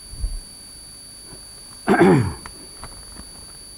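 A man clears his throat once, about two seconds in, followed by a few faint clicks.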